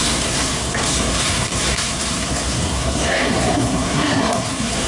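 Arborio rice toasting in hot butter with onion in a stainless pot: a steady sizzle while a silicone spatula stirs and scrapes the grains, with a couple of light ticks. A short hum-like tone comes in about three seconds in and stops about a second later.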